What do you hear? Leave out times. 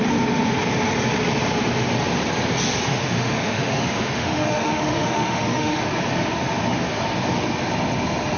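Express train of LHB coaches behind an electric locomotive passing close at speed.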